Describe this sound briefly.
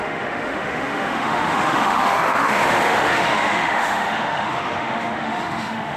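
Road traffic passing close by on a two-lane road.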